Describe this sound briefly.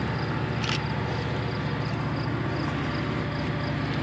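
Northshore Mining diesel-electric locomotive working a train of ore cars.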